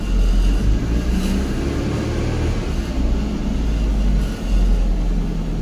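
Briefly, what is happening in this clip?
2009 Hyundai Accent's 1.6-litre four-cylinder engine idling rough with a cylinder 1 misfire, a low, uneven rumble heard from inside the car.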